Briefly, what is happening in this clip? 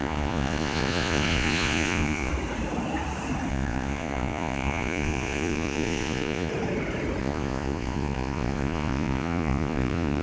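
City street traffic: steady road noise with a low rumble of engines, and vehicles passing.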